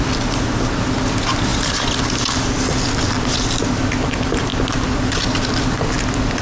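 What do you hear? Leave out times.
Cats pawing at treats in a plastic tub of water.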